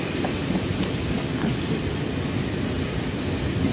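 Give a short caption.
Z 24500 double-deck electric train rolling slowly along the platform.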